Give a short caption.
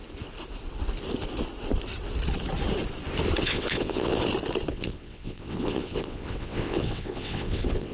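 A hooked white-spotted char thrashing at the water's surface, throwing irregular splashes as it is played to the bank.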